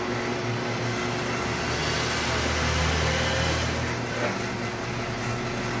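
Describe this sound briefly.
Pan-type mortar mixer running empty, its motor and gearbox giving a steady mechanical hum.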